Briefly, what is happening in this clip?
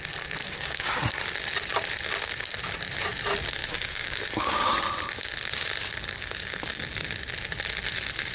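A glazed fish fillet grilling on a wire mesh over charcoal in a shichirin, sizzling and crackling with a constant patter of fine pops.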